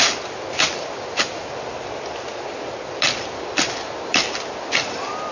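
A hatchet chopping into the ground in quick, sharp strokes: three hits, a pause, then four more, about half a second apart.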